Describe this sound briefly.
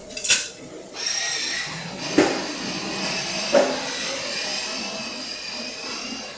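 Chicken pieces frying in hot oil, sizzling steadily.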